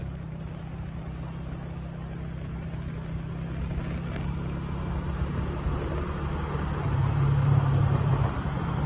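Motorcycle engine running steadily while riding, with road and wind rush; the engine hum grows louder toward the end.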